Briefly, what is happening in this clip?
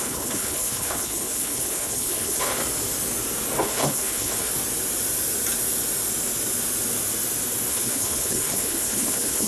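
A few light knocks and clicks of wires and small parts being handled on a hexacopter frame, over a steady hiss.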